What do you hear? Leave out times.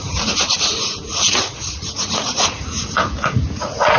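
A wax crayon rubbed back and forth across paper, a faint steady scratchy scribbling as a page is colored in.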